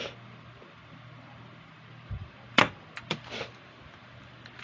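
Spring-powered M1911A1 airsoft pistol fired, a single sharp snap just under three seconds in, followed by a few lighter clicks and taps and another click near the end.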